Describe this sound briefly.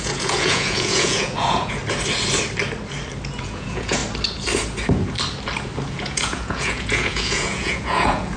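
Close-up eating sounds of braised pork knuckle being bitten, torn and chewed: wet, open-mouthed smacking and chewing with many irregular smacks.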